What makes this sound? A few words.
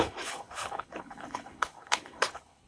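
plastic sleeve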